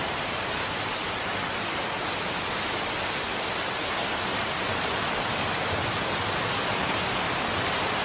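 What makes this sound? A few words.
rain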